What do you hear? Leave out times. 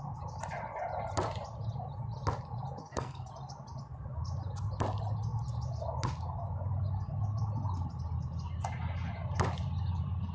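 Basketball bouncing on an outdoor hard court.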